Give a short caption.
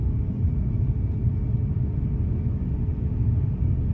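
Steady low rumble inside the cabin of an Airbus A350-900 airliner, with faint steady tones above it.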